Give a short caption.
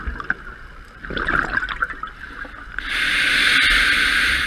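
Scuba diver breathing through a regulator underwater.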